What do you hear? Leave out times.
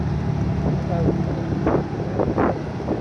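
Liebherr wheeled excavator's diesel engine running steadily while the machine slews its upper body and swings its boom, with scattered knocks and clanks.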